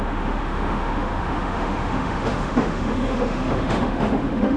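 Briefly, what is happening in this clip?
Steady city street traffic noise: a low rumble from vehicles on a wide road.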